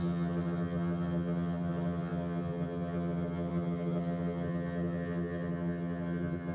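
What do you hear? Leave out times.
Exhaust of a 1988 Toyota Celica All-Trac's turbocharged 2.0-litre four-cylinder, heard at the tailpipe, idling steadily.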